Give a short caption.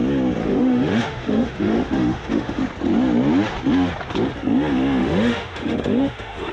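Off-road motorcycle engine ridden hard over rough ground, revved up and down in quick, repeated throttle bursts as the bike climbs over rocks.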